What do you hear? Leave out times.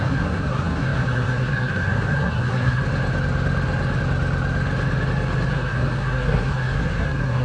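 A Yamaha V Star 950's air-cooled V-twin idles steadily just after starting.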